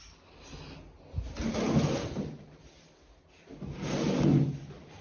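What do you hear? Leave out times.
A carpet being rolled up over a tiled floor.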